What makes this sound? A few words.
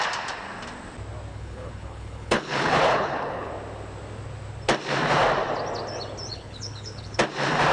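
gunshot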